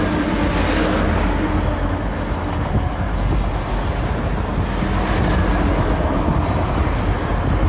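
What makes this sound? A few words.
train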